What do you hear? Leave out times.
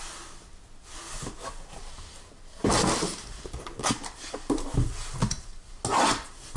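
Hands tearing and crinkling packaging while opening a sealed box of trading cards, in scattered rustles, with a few sharper knocks of cardboard boxes being handled and set down.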